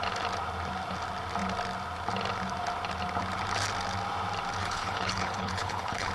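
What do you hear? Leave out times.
Airflow over a hang glider in flight: a steady wind rush and low buffeting on the wing-mounted camera's microphone, with a faint steady whistle and a few light clicks.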